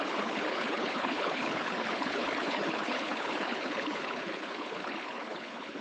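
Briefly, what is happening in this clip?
Shallow stream running over rocks close to the microphone.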